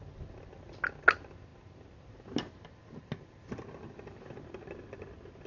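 Several faint clicks and taps from a hand handling a small plastic toy spinner fan. The loudest two come a quarter second apart just over half a second in, with softer ones a second or two later.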